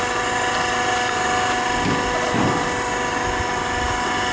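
Steady hum of an HDPE butt fusion welding machine's power unit, running with several fixed whining tones, and a short knock about two seconds in.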